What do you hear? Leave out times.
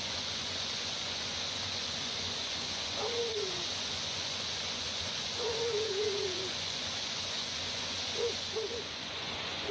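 Muddy storm runoff running along a street gutter, fairly steady.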